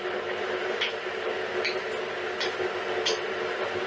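Pasta being stirred in a frying pan with two spatulas: about five short clicks of the spatulas against the pan, roughly one a second, over a steady hiss and hum.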